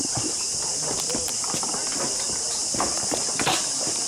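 Footsteps knocking on the planks of a rope suspension canopy walkway, with scattered knocks and a sharper one near the end. Under them runs a steady high insect drone from the rainforest.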